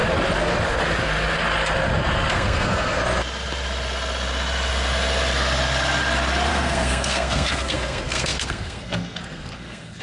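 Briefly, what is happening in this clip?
Four-wheel-drive ute driving on a soft sand track: engine running with tyre and wind noise.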